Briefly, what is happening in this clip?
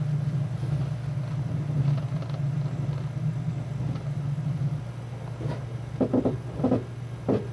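Passenger coach of a moving train heard from inside a sleeper compartment: a steady low running rumble from the wheels and rails.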